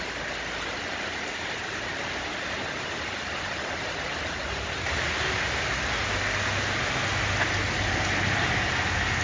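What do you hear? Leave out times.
Steady rain falling under a corrugated metal-sheet roof, an even hiss with no break.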